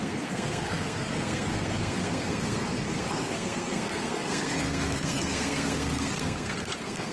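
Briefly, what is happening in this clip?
Steady hiss of running industrial machinery around a computerized pattern sewing machine.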